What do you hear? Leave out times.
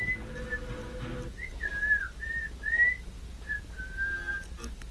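A string of short, clear whistled notes, each wavering slightly and stepping up and down in pitch like a tune.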